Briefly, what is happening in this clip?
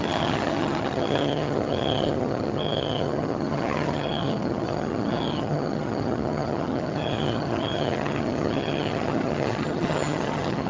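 Distant Long Island Rail Road diesel train approaching, heard as a low steady rumble mixed with wind on the microphone.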